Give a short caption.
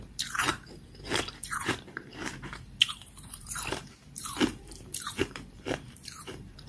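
A person biting and chewing a mouthful of hard ice from a frosty ice ball, giving a long run of sharp, irregular crunches.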